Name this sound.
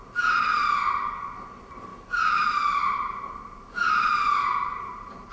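lemur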